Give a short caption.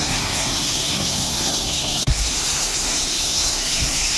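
High-pressure spray hissing steadily from the nozzle of a tractor-mounted sprayer's spray lance as it atomises liquid into a fine mist.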